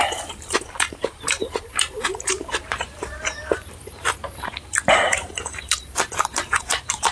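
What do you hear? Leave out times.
Close-miked mouth sounds of a person eating biryani and chicken curry by hand: chewing with many quick, irregular wet smacks and clicks, and a few longer noisy sounds.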